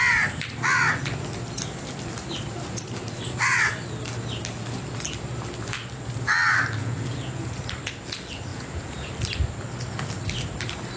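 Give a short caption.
House crows cawing.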